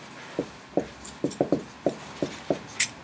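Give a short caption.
Dry-erase marker squeaking on a whiteboard in a quick run of short, separate strokes as an arrow and a word are written.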